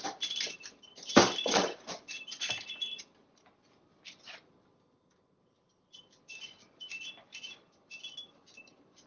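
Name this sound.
toy bell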